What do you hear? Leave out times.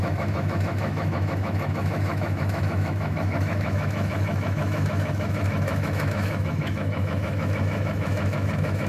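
Electric meat grinder running steadily, its motor giving an even low hum.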